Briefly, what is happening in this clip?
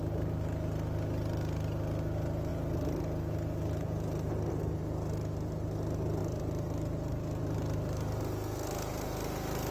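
Small red engine driving a wooden lake boat, running steadily.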